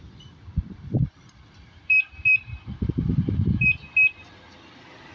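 A motorcycle's alarm chirping in two pairs of short high beeps, a second and a half apart, as its remote fob is pressed. A couple of dull thumps come before the first pair.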